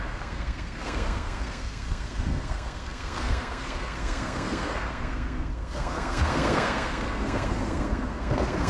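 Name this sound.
waves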